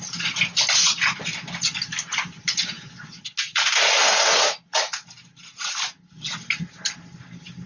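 A blood pressure cuff being wrapped around an upper arm and fastened: fabric rustling and Velcro rasping in short scratchy strokes, with a longer, louder rasp about four seconds in.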